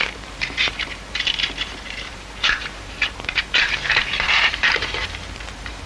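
Paper rustling and crinkling in short, faint spurts as something wrapped is handled, with a couple of sharp clicks near the middle.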